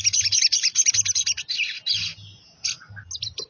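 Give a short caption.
Olive-backed sunbird (sogon) singing.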